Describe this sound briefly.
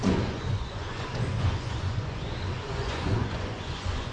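Several electric radio-controlled short course trucks racing on an indoor carpet track: a steady mix of motor whine rising and falling with throttle and tyre noise, echoing in the hall. A few sharp knocks come from trucks hitting each other or the track boards.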